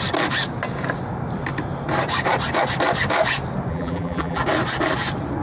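Hand file scraping across the cutter teeth of a Husqvarna chainsaw chain, in short runs of quick rasping strokes with the longest run in the middle: touch-up sharpening of the chain.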